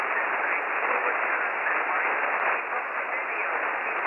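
Ham radio transceiver receiving a single-sideband voice signal on the 20-meter band: a steady hiss of band noise with a weak voice of a distant station in it, thin and telephone-like. The band is rough, with signals fading deeply.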